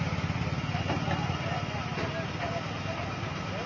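A vehicle's engine idling with a steady, fast low pulse, with the voices of a crowd over it from about a second in.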